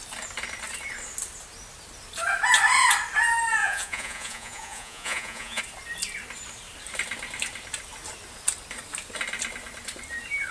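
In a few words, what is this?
rooster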